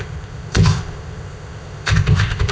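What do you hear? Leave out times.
Computer keyboard being typed on in several short bursts of keystrokes, with pauses between them.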